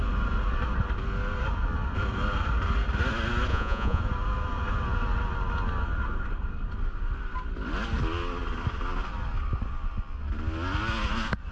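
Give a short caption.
Yamaha two-stroke dirt bike engine under way on a trail, its pitch rising and falling again and again as the throttle opens and closes, over a steady low rumble.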